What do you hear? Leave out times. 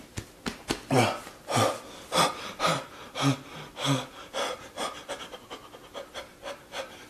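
A man panting rapidly, hissing air in and out through an open mouth with short voiced huffs, from the burn of a Paqui One Chip Challenge chip.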